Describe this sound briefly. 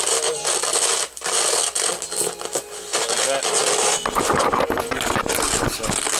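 The Aiwa CS-230U boombox playing a cassette through its speakers, scratchy and rough-sounding.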